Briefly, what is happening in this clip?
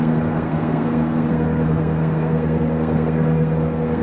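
Yamaha Tracer 9's 890 cc CP3 inline-three engine running at a steady cruise, heard raw from the bike.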